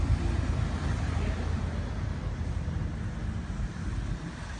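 Military Humvees driving past one after another, their diesel engines making a steady low drone that eases off slightly as they pull away.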